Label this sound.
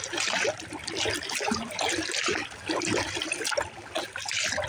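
kayak water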